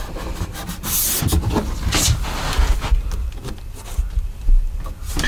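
Light handling noise: a hand rubbing on and gripping white plastic waste pipe, with scattered small clicks, two short rustles and a few soft low thumps.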